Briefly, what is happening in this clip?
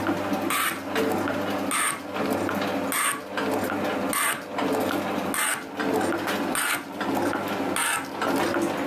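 Elliott 10M metal shaping machine running, its ram going back and forth as the tool cuts aluminium bronze, with a sharp clack at each stroke in a steady rhythm over the machine's hum.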